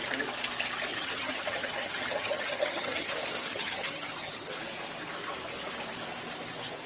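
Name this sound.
running water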